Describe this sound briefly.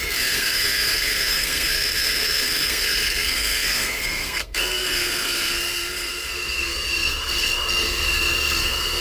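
Cordless drill spinning a wire wheel against an outboard's aluminium lower unit: a steady motor whine with the scratchy hiss of the wire bristles, scrubbing off bottom paint and loose aluminium eaten away by electrolysis corrosion.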